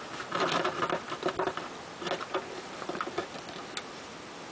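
Small plastic clicks and taps of a vintage Kenner R5-D4 action figure being handled and stood on a plastic display surface. The clicks are irregular, most of them in the first half, with the sharpest about one and a half seconds in.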